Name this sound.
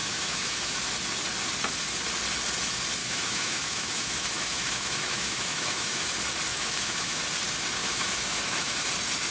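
sparkler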